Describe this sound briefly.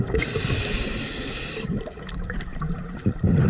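Scuba diver breathing through a regulator underwater.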